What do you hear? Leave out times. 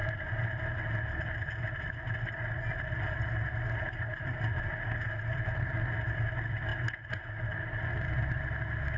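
Off-road buggy running steadily at speed along a dirt road: a loud, steady engine drone with road noise.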